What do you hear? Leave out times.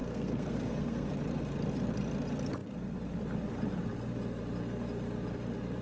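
Snowblower engine running steadily while the machine clears snow.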